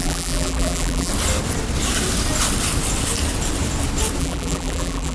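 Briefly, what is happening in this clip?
A serrated blade cutting and scraping around the core of a raw apple.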